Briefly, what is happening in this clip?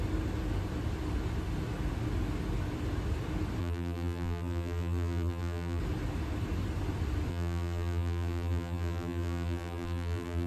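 Steady airliner cockpit noise on approach: a continuous rumble of airflow and engines with a low steady hum.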